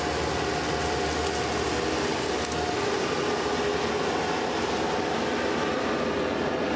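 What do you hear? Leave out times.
Bobcat 773 skid-steer loader's diesel engine running steadily under load, with mechanical clatter from the machine as it pushes brush.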